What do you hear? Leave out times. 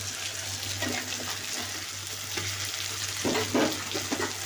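Spiced masala sizzling in a kadhai while mashed boiled potatoes are stirred into it with a metal spoon.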